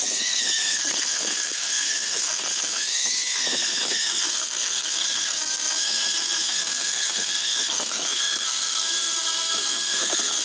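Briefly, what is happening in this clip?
Electric angle grinder with an abrasive disc sanding the edge of laminated plywood.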